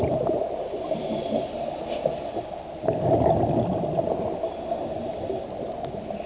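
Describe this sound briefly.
Underwater sound of a scuba diver breathing through a regulator.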